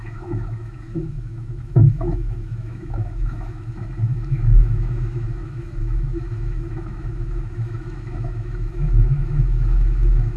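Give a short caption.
Steady low rush of wind and water as an Olson 25 sailboat sails through chop, with a few sharp knocks.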